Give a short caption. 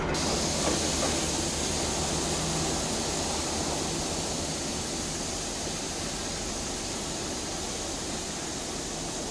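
M9-class diesel locomotive running slowly past and underneath.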